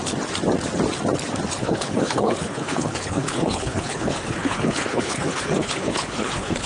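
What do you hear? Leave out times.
Burro hooves and runners' footsteps on a dirt road, close up from a camera riding on the burro's pack saddle: an uneven run of short knocks and steps, with voices in the background.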